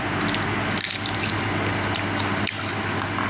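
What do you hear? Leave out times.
Wet chewing of raw sliced beef, with scattered short sharp clicks, over a steady low hum.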